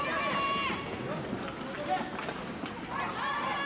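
High-pitched shouting voices during a youth ice hockey game, with a single sharp knock about two seconds in.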